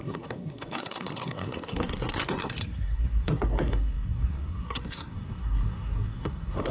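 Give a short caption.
Hand ratchet clicking as it backs off the 10 mm nuts on a scooter's seat hinge.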